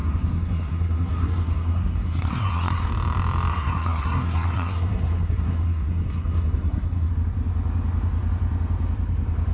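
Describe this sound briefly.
ATV engine running with a steady low rumble.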